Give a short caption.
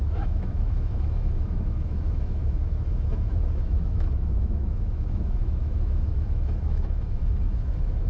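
Intercity coach driving at highway speed, heard from inside the cabin: a steady low rumble of engine and road.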